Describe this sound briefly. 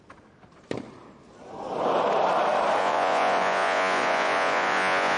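Racket strikes on a tennis ball in a grass-court rally, about five sharp hits starting with the serve.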